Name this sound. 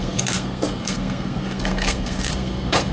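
metal tools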